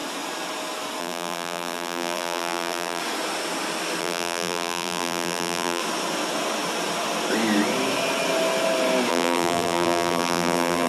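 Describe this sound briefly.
Upright vacuum cleaner running over a rug, sucking up fine dirt and grit.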